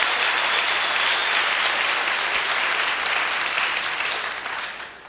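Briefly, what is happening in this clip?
Large audience applauding.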